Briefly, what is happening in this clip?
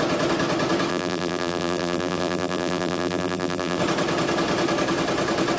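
Home embroidery machine stitching a design at speed, a fast, steady needle rattle.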